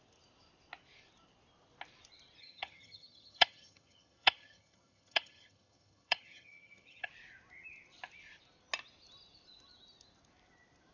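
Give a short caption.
Kitchen knife cutting avocado on a wooden cutting board.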